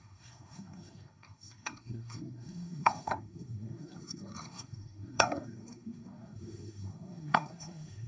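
Clay lids being set on the mouths of terracotta pots: clay knocking on clay in four short, sharp clinks.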